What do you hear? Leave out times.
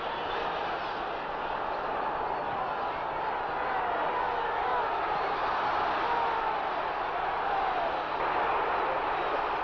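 Large stadium crowd at a rugby test match cheering and shouting, a continuous roar of many voices, heard through an old radio-broadcast recording.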